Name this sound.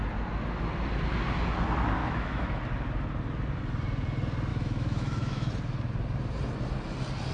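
road traffic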